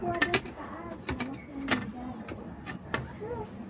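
Scattered sharp clicks and taps of small metal parts and screws being handled and fitted onto a graphics card's circuit board, the loudest within the first half second and again about two seconds in.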